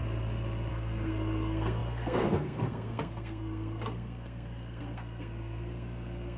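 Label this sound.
backhoe loader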